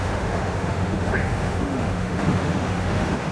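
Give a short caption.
Wind and waves over open sea.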